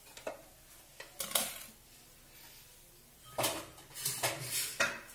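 Stacked metal cooking pots clinking as they are lifted and carried. Near the end there is a run of clattering knocks and scrapes as the pots are put away.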